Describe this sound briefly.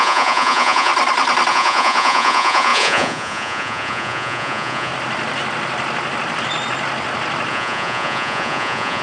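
Duramax V8 turbodiesel in a Chevrolet Silverado running, with coolant contaminating its oil.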